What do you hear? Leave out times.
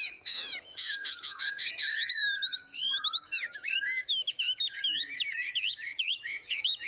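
Many caged songbirds in an aviary calling and singing at once: a dense, continuous chorus of overlapping chirps, trills and whistles.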